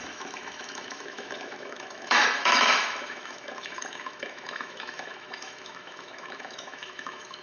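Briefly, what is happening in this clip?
Brewed coffee pouring in a thin steady stream from a French press into a glass mason jar, a soft, even trickle.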